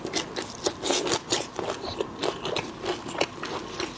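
Close-miked eating of soy-sauce-marinated raw shrimp: sucking and chewing the soft flesh with many irregular sharp wet clicks and smacks. Near the end, hands pull a whole shrimp apart, its shell cracking.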